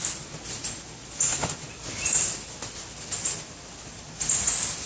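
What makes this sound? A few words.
bird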